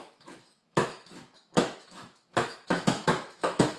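Clogging shoe taps striking a hard floor while dancing double steps: three single taps about a second apart, then a quicker run of several taps a second from about two and a half seconds in.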